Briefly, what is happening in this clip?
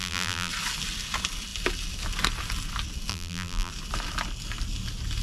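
Bacon frying in a pan on a Cadac gas camping cooker.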